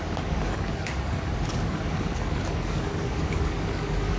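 A steady low rumble of background vehicle noise, with a few light clicks and taps as motorcycle wiring and plastic connectors are handled.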